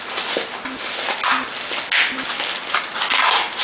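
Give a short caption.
Fingers pressing and firming potting soil around a freshly repotted aptenia in its pot: irregular crunching and rustling scrapes of soil, with leaves brushing.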